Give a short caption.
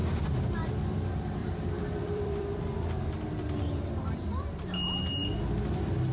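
Scania OmniCity bus's diesel engine heard from inside the cabin.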